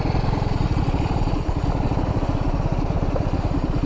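Motorcycle engine running steadily while the bike is ridden, with rapid, even firing pulses.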